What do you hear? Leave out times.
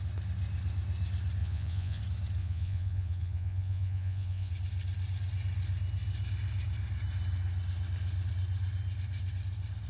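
Norfolk Southern diesel locomotive's engine running with a steady deep drone as it hauls a ballast hopper train past.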